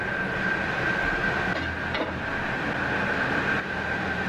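Steady, loud machine-like drone with a constant high whine running through it, and a light knock about two seconds in.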